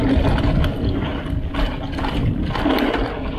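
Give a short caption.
Specialized Enduro full-suspension mountain bike descending dirt singletrack: tyres rolling over dirt and loose stones, with irregular knocks and rattles from the bike over bumps and a steady rush of noise, as picked up by an action camera.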